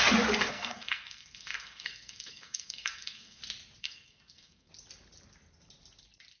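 Paint thrown from a bucket against a wall: the tail of a loud wet splash dies away into scattered drips and spatters, which thin out and fade about three and a half seconds in.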